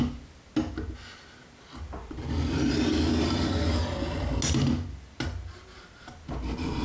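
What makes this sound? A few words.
knife sharpening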